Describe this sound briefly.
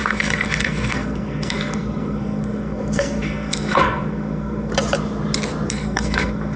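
Kitchen clatter: dishes and utensils clinking and tapping in scattered light knocks.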